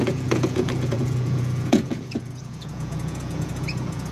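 Boat engine idling with a steady low hum, with several knocks and clatters of gear against the boat in the first two seconds, the loudest about two seconds in.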